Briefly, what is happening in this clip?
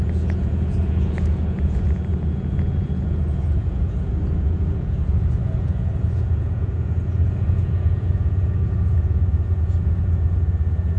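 Engine drone and road rumble heard inside a moving bus, steady and low.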